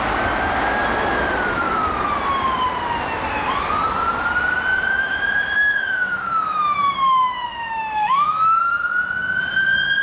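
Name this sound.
fire engine siren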